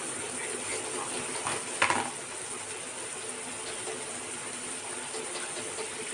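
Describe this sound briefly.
A perforated steel slotted spoon stirring diced carrots in an aluminium kadai, clinking and scraping against the pan, over a steady sizzle of frying.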